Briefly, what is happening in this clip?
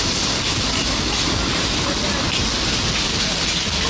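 Masala-coated fish frying in oil on a large flat iron griddle, a steady sizzling hiss.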